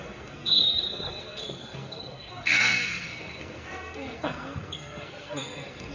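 Basketball gym during a game: a ball bouncing on the court, a few high held squeaks about a second in, and a loud noisy burst near three seconds, over a murmur of spectators' voices echoing in the hall.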